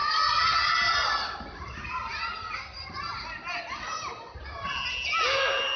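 Many children's voices shouting and calling out together in a large sports hall, loudest at first and then thinning out. A steady high tone comes in near the end.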